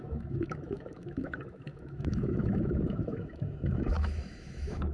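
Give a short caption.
Scuba diver breathing through a regulator underwater.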